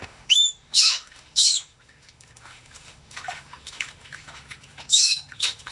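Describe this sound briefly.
Baby monkey giving short, shrill, high-pitched squeals again and again in irregular bursts while being bathed, with water being poured and splashing in a plastic basin.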